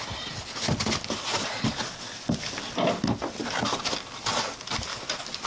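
Handling noise from fitting a fabric-covered wire chase trim piece into a van wall corner by hand. Irregular knocks and taps come as the piece is pressed and pushed into place, with fabric rubbing between them, and the loudest knock is about halfway through.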